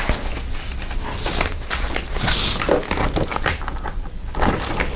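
Paper banknotes rustling and crinkling as a stack of cash is handled and tucked into a laminated cash envelope, with scattered small clicks and crinkles.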